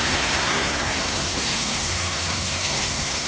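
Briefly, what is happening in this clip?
Pressure-washer wand at a self-serve car wash spraying a pickup truck: a steady hiss of the high-pressure jet with water spattering on the truck's body.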